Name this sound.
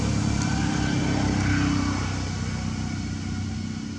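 vehicle engine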